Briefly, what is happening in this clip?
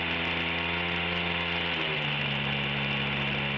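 Mutunuc 65 model aircraft engine running in an RC plane on the ground.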